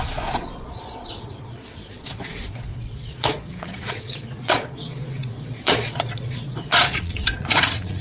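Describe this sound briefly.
A string of irregular sharp knocks, about eight.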